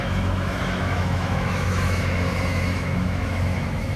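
A steady low engine hum from an unseen motor, one even tone with an overtone, over faint outdoor background noise.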